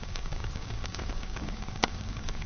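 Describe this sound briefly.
Crackling, rustling handling noise from a webcam being carried around.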